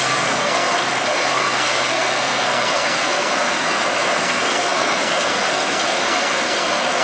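Container freight train rolling past over a level crossing: a steady, loud rumble and clatter of the loaded flat wagons' wheels on the rails.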